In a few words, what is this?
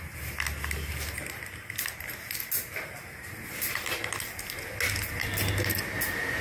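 screwdriver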